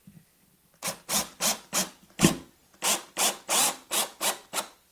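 Cordless drill driving a wood screw into a hemlock board in about a dozen short bursts, roughly three a second, the screw rubbing as it bites into the wood.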